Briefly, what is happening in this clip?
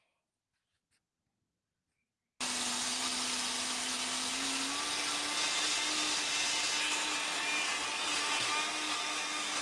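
Countertop blender running steadily, grinding lentils and green chillies with a little water into a smooth batter.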